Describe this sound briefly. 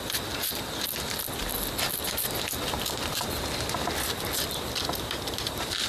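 Fillet knife cutting along an albacore tuna on a plastic cutting board.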